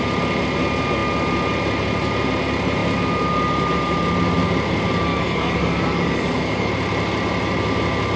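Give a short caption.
A vehicle's engine runs steadily as it drives slowly along, heard from inside the cab, with a constant low hum and a faint high whine over it.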